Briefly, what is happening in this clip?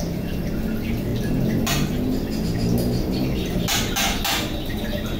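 A few short, sharp clicks from a caged white-rumped shama, over a low steady hum.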